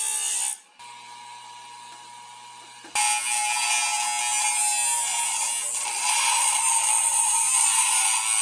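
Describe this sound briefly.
Hard-disk spindle motor spinning a sandpaper-covered platter at high speed, a steady whine under a loud grinding hiss as a wooden stick is pressed to it.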